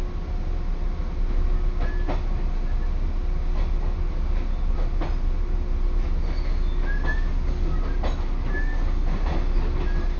Hukou Township, Hsinchu County - In a local train
In a local train, on the train, Binaural recordings